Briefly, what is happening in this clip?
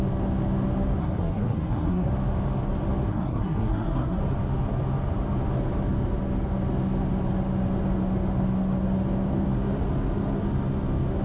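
Jet ski engine running at a steady high speed, its drone holding an even pitch, with water spray rushing past the hull.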